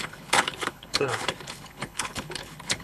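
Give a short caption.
A 5-tonne hydraulic bottle jack pumped by its long handle to lift a wooden shed: a string of irregular clicks, knocks and creaks from the jack and the loaded shed frame, which gives a crunch as it rises.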